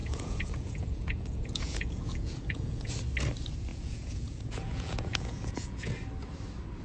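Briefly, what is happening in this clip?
Low road rumble inside a moving car's cabin, with scattered clicks and rustle from the phone being handled.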